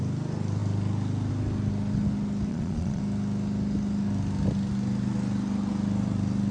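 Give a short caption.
Lawn mower engine running steadily.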